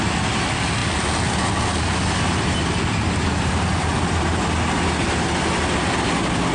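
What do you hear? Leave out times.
Diesel engines of heavy trucks and a pickup passing close.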